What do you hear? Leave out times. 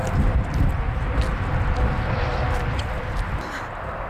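One-row push corn planter being pushed along a row, with scattered light clicks and rattles from its wheels and seed mechanism. Under them runs a steady low rumble.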